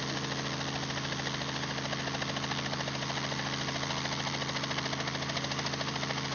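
Robinson R44 helicopter running steadily: a constant drone of unchanging pitch from its engine and rotor, with a fast, even pulse.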